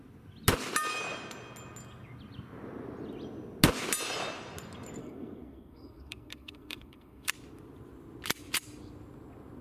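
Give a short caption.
Colt Gold Cup Trophy 1911 .45 ACP pistol fired at steel targets.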